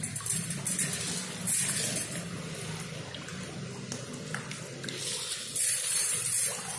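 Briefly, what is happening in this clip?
Red tilapia splashing and churning the water at the surface of a crowded concrete pond as they take pellet feed, loudest in two surges early on and dying down to scattered splashes.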